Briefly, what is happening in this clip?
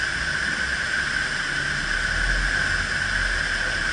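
Water rushing steadily through the open paddles of a canal lock's upper gates as the lock chamber fills.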